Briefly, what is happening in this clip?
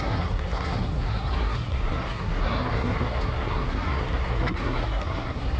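Steady wind rushing over the camera microphone at downhill mountain-bike speed, with the low rumble of the bike's tyres rolling over dirt and loose gravel.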